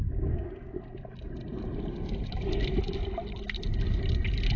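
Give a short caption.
Underwater water noise picked up through a camera's waterproof housing while swimming: a low rumbling wash that swells and ebbs, with a steady crackle of many small sharp clicks.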